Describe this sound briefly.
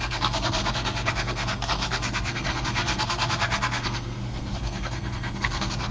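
Glue stick rubbed quickly back and forth along a strip of card.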